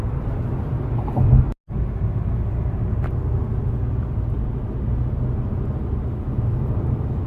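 Steady low road and engine rumble inside the cabin of a Renault Samsung SM7 cruising at highway speed. There is a brief drop to silence about one and a half seconds in.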